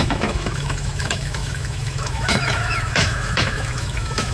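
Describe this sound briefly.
Irregular knocks of a hand tool striking bamboo, about ten blows spread unevenly.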